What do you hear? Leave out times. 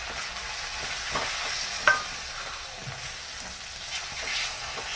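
Mashed roasted aubergine being stirred with a wooden spatula into spiced oil in a hot metal kadhai: steady sizzling.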